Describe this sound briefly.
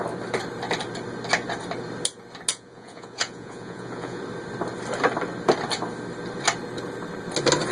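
1941 Singer 221 Featherweight sewing machine with its original, unrebuilt motor straining to stitch through six layers of denim.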